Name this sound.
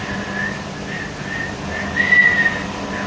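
whistling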